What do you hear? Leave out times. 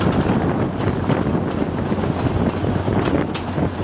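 TU4 narrow-gauge diesel locomotive under way, heard from its cab: its V12 diesel engine runs steadily with a constant low hum, over continuous rattling and clicking of the running gear on the track.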